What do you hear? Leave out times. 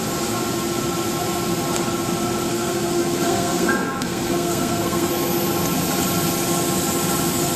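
Maxima HD 3204 wide-format solvent printer running a four-pass print job: the print-head carriage sweeps across the bed with a steady motor whine and whir.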